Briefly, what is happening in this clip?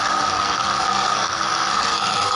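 Power drill running with a twist drill bit boring into a black metal plate: a steady whine whose pitch sags and recovers a few times as the bit bites.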